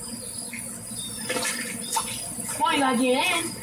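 A hand swishing water in a plastic kiddie pool, under a steady high chirring of insects. About three seconds in, a woman's voice sounds once, a short wordless call that bends up and down.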